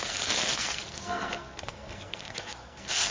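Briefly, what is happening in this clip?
Crinkling and rustling of a wadded plastic shopping bag and sheets of paper as they are handled and folded by hand, with scattered small crackles.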